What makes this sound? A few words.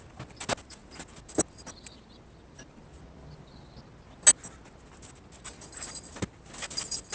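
band saw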